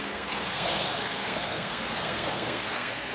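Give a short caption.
Hard-surface tile-cleaning extraction wand spraying hot water and vacuuming it back up as it is pushed over ceramic tile.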